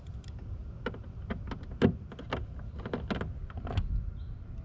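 Irregular clicks and taps of a hand driver turning a screw into a motorcycle's plastic tank cover.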